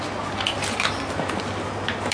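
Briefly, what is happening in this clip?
A brush dabbing and stippling resin into fiberglass cloth on a mold: irregular short taps and clicks.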